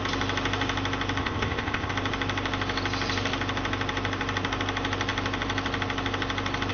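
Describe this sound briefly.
A home-movie film projector running: a steady motor whir with the rapid, even clatter of the film advancing.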